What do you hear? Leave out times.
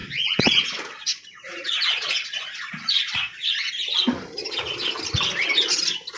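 A flock of caged budgerigars chattering and squawking continuously, many birds calling at once in a dense, high twittering.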